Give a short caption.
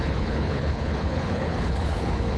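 City buses and street traffic: steady engine and road noise.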